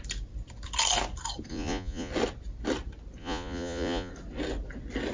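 A Pringles potato crisp bitten with a sharp crunch about half a second in, then chewed with a run of softer, fairly even crunches.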